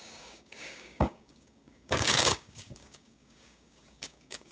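Tarot cards being handled: a sharp tap about a second in, a short swish of cards sliding about a second later, the loudest sound, then a few light clicks near the end.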